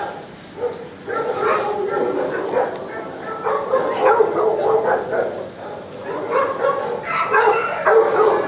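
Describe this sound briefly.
Shelter dogs barking and yipping in their kennels, a loud, continuous din of overlapping barks with no pause.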